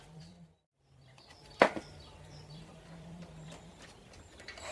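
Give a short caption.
Cordless drill-driver driving small wood screws into wooden shelf boards.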